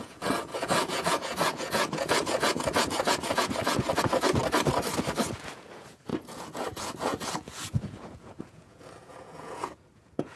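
Block plane shaving the end grain of a pine board: a run of quick, short scraping strokes, several a second, for about five seconds, then fewer, lighter strokes. The end is being cleaned up smooth as a finished end for painting.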